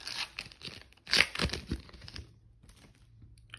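Foil trading-card pack wrapper being torn open and crinkled, a run of crackling rips over about two and a half seconds, the loudest tear about a second in.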